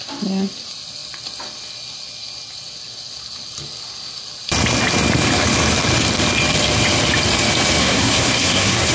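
Hot oil sizzling with small crackles as balls of oliebollen batter deep-fry in a pot. It is faint at first, then turns suddenly louder about halfway through.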